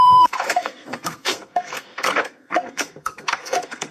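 A steady beep tone for about the first half second, cut off suddenly, followed by a run of quick, irregular clicks and ticks with short pitched blips, like typing.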